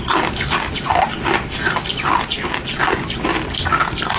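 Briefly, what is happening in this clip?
Hard ice being bitten and chewed, sharp crunches and crackles in quick succession.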